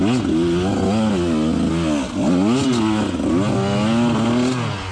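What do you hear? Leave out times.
2018 KTM 150 XC-W's 150cc two-stroke single-cylinder engine being ridden off-road, its revs rising and falling over and over in quick throttle blips.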